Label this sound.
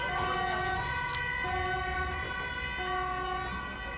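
police siren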